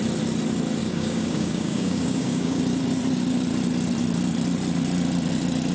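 Yamaha snowmobile engine, converted for a gyroplane and fitted with no propeller, idling steadily just after a cold start without choke.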